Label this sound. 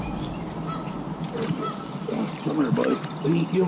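bird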